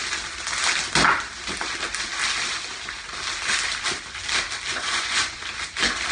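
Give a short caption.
A mailing bag being opened and handled, rustling and crinkling throughout.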